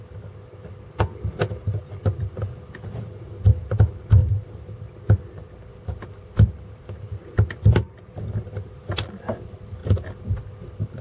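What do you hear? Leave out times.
Plastic parts of a desoldering gun's housing being handled and fitted together: irregular clicks, taps and knocks of plastic, a few of them sharper, over a faint steady hum.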